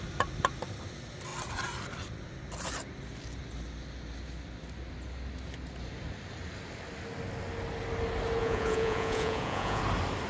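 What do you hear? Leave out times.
Brick trowel scraping mortar and tapping bricks down into their bed, with a few sharp metallic taps, over road traffic passing.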